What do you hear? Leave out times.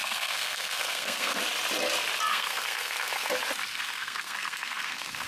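Masala-coated Spanish mackerel pieces deep-frying in a wok of hot oil.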